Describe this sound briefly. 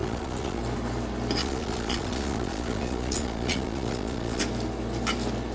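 Ramen noodles being stirred in a metal saucepan: scattered light clicks and taps of a utensil against the pot over a steady low hum.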